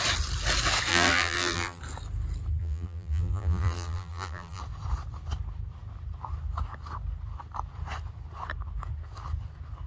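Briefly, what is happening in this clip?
A macaque chewing and biting papaya close by: a run of small, irregular crunches and clicks.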